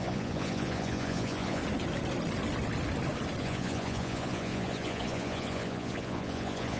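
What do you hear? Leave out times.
Seawater rushing and trickling over shore rocks and through tide pools, a steady, unbroken wash of water.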